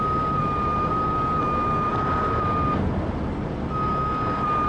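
Heavy tow truck's warning alarm sounding as one steady high tone for about three seconds, breaking off briefly, then sounding again for about two. A low engine rumble runs underneath while the winch pulls to break a partly cut piece of burnt trailer free.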